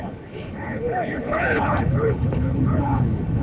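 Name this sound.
voices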